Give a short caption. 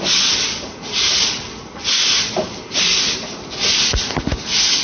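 Long-handled broom sweeping loose straw and husk across a cattle-shed floor.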